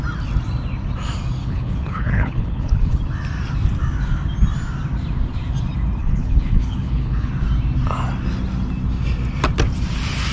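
Several short bird calls over a steady low drone, with two sharp clicks about nine and a half seconds in.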